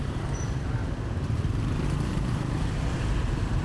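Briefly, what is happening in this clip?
Motor scooters' small engines running and passing close by in dense street traffic, a steady mix of engine and road noise.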